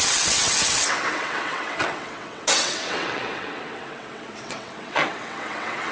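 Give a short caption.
CNC H-beam drilling machine at work: a few sharp metallic knocks.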